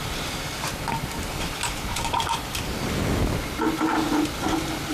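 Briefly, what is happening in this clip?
Scattered light clicks and plastic knocks as a filament spool is handled and fitted at a 3D printer's top-mounted spool holder.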